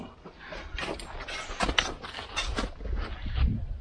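Crampon footsteps crunching in snow, an uneven series of steps a fraction of a second apart, over a low rumble that swells near the end.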